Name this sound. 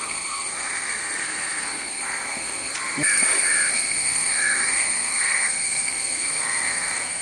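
insects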